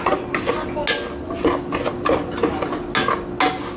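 Wooden spatula stirring semolina roasting in a stainless steel pot, with irregular scrapes and knocks against the pot's sides and base.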